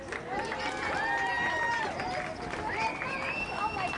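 Several people's voices talking and calling out over each other, with some drawn-out high calls, too mixed together to make out words.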